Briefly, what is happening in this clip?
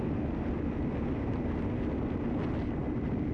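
A vehicle's engine running steadily at cruising speed: a constant drone with a rushing noise over it.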